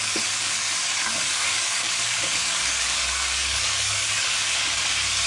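Minced meat sizzling as it browns in an enamelled cast-iron cocotte, a steady frying hiss, stirred with a wooden spatula.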